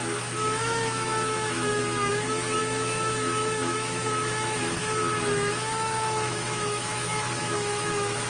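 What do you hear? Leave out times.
Air-powered dual-action sander running steadily with a scuff pad, its whine wavering slightly in pitch as the pad is worked over a glossy motorcycle fairing, with a steady hiss underneath. It is scuffing the gloss so that primer will stick.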